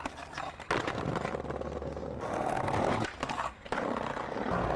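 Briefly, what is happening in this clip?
Skateboard wheels rolling on concrete, broken at intervals by sharp clacks of the tail popping and the board landing.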